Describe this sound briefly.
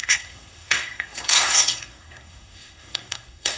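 A table knife tapping and cracking eggshells over a ceramic bowl: a series of sharp clicks and knocks.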